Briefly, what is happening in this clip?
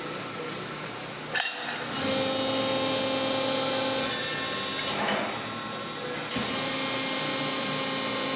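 Hydraulic pump of a 1999 Cincinnati 60-ton CNC press brake running with a steady hum.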